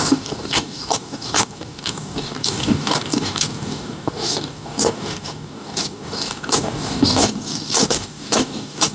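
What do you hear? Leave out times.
A person eating by hand close to the microphone.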